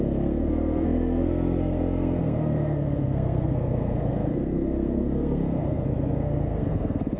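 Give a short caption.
2022 Beta 390 RR-S dual-sport motorcycle's single-cylinder four-stroke engine under way, its pitch rising and falling over and over as the rider opens and closes the throttle and changes gear.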